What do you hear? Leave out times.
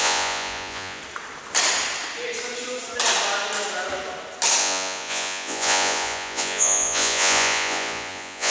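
Badminton rackets striking a shuttlecock in a rally.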